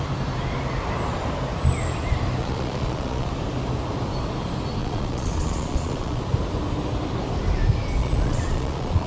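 Forest ambience: a steady low background rumble with a few thin, high bird calls, including two brief high falling whistles about two seconds in and again near eight seconds.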